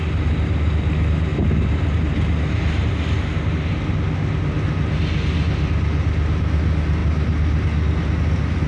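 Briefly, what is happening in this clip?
Boat engine droning steadily with a deep, even hum, heard from on board while the vessel is under way.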